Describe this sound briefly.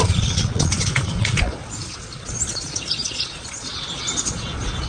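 Wild songbirds chirping faintly, in short high repeated calls.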